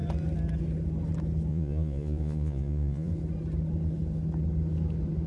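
Steady low drone inside an airliner cabin: the even hum and rumble of the aircraft's engines and air systems, heard from a passenger seat.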